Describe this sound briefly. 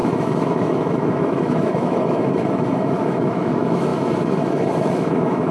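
Propane burner of a small melting furnace firing steadily, a continuous even rush of burning gas.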